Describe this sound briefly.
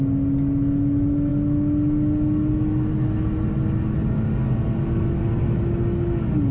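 BMW E90 325i's straight-six engine heard from inside the cabin, pulling under throttle with its pitch climbing steadily.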